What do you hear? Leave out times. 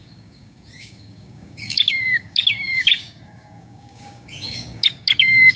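A caged prenjak (tailorbird) calling: loud, sharp chirps, each dropping quickly in pitch. They come in quick runs of two to four with short pauses between the runs.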